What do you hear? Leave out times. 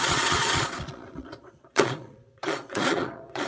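Electric starter cranking a Gravely 432's Kohler K321 single-cylinder engine with a steady, rhythmic pulse, without it firing.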